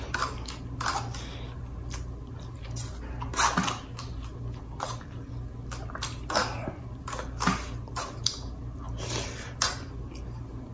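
A person eating soup with a spoon: quiet chewing with scattered small clicks and scrapes of the spoon on the bowl, over a low steady hum.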